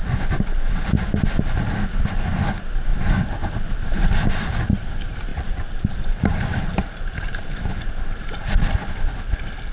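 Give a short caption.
River water running over rocks, with irregular knocks, bumps and rubbing from a body-mounted action camera as the angler moves.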